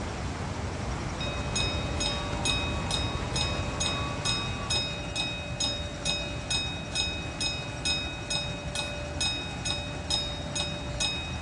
Soundscapes > Nature
Soundscape of Zoo for Game Tools UC
This soundscape features noises of squawking birds, a zoo train moving through the zoo, flamigos chirping and fighting, water features, and bugs chirping. These noises were all recorded by me using Voice Record Pro on my phone and are a compilation of sounds I heard around the zoo.
Train, Nature, Birds